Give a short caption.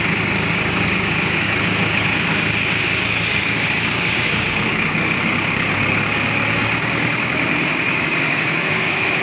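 Engine of a road-rail tractor running steadily as it travels along railway track.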